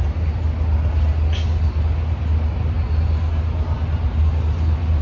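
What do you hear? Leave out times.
Diesel locomotives of an approaching passenger train working in the distance, a steady low rumble with little above it.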